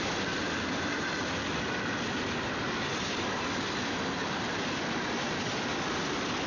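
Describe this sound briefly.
Freight train locomotive horn.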